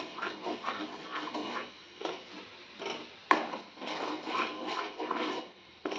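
Metal ladle stirring thick masala paste around a metal kadai, in repeated short scraping strokes. The ladle clinks sharply against the pan about three seconds in and again near the end.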